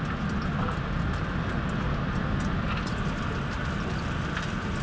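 A pot of water at a hard rolling boil on a gas stove: a steady rushing bubble with scattered small pops.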